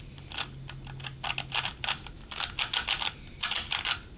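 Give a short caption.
Original Rubik's brand 3x3 cube being turned quickly by hand, its plastic layers clicking in fast runs of turns with short pauses between; the cube has just been lubricated with Stardust lube.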